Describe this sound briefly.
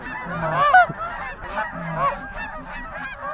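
A flock of Canada geese honking, many short calls overlapping without a break.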